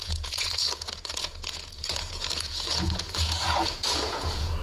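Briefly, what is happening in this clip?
Foil trading-card pack wrapper being torn open and crinkled by hand.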